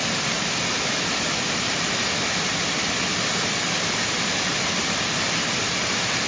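Steady rushing of a waterfall: an even, unbroken hiss.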